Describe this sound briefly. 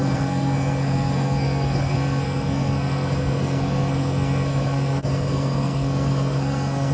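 Boat outboard motor running steadily under way, with wind and water rushing past; the engine note shifts a few times.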